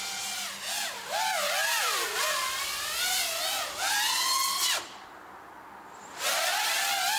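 Brushless motors of an analog FPV quadcopter whining in flight, the pitch rising and falling with the throttle. The whine drops away for about a second and a half near five seconds in, then comes back.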